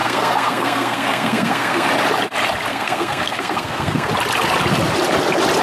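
Sea washing over shoreline rocks: a steady rushing water noise that cuts out for an instant about halfway through.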